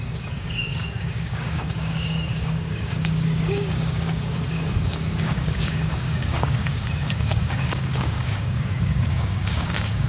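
Footsteps crunching and crackling through dry leaf litter, with sharper crackles clustering a few seconds before the end, over a steady high insect tone.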